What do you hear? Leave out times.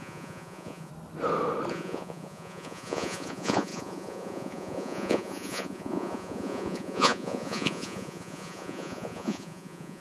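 Rustling, scraping and scattered sharp clicks of a person moving through wet marsh grass and over a floating bog mat.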